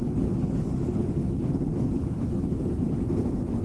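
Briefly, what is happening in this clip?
Waterfall and whitewater rushing steadily: a loud, even low rumble of falling water.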